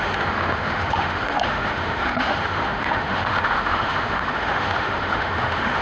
contact mics on ant mound in Estonia